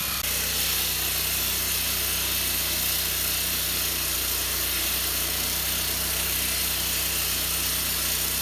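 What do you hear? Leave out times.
Walk-behind Core Cut road saw running steadily as its water-fed blade cuts across the pavement, a continuous engine-driven saw sound.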